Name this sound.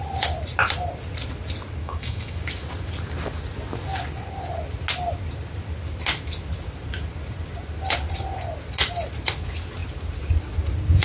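rooster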